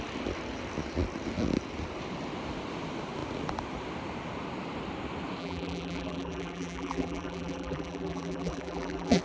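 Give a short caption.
Steady rush of surf breaking on a sandy beach.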